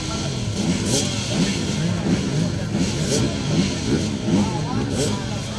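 Several motocross dirt bikes running together at the starting gate, their engines revving up and down in overlapping pitches.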